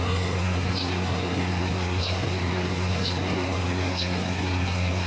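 Short high bird chirps repeating about once a second over a steady low hum, with a sharp click near the end.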